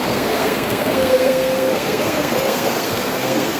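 Floodwater sloshing and splashing steadily around the legs of a group of people wading through it, a continuous rushing wash.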